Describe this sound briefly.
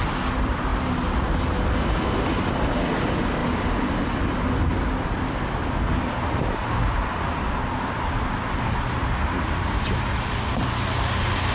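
City street traffic: a steady rumble of cars running and passing.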